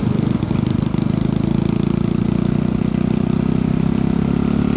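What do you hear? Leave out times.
Motorcycle engine running steadily under way with wind noise, heard from on the bike.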